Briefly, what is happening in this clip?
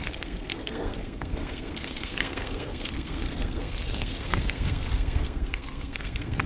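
Wind buffeting the microphone while riding a bicycle.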